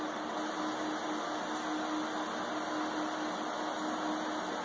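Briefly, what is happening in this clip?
Steady rushing hum of air-handling equipment running in a small underground equipment vault.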